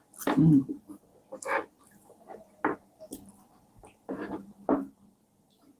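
Close-up mukbang eating sounds of brown stew pig trotters being eaten: wet chewing and lip smacks in about five separate short bursts, the loudest about half a second in.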